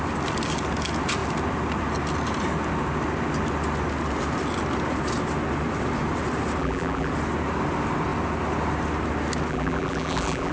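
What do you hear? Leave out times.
Steady roar of an Airbus A320-family airliner cabin in flight: a constant low engine and airflow hum. A few brief crinkles of a plastic chip bag and water bottle are handled close by.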